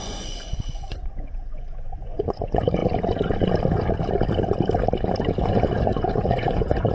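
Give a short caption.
Scuba diver breathing underwater through an open-circuit regulator: a short hissing inhale.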